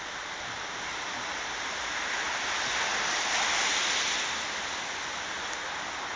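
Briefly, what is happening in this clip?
Street traffic on a rain-wet road.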